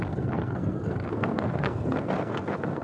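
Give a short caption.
Wind rushing over the microphone of a moving motorcycle, with the motorcycle's engine and tyres running steadily underneath at road speed.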